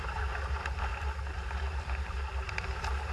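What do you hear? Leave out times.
Heavy wind buffeting the microphone of a deck-mounted camera on an RS400 sailing dinghy driving hard in strong wind, with water rushing and spraying along the hull.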